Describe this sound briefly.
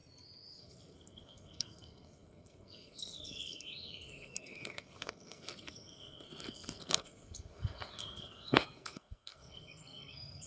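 Forest birds calling: many short chirps and twitters throughout.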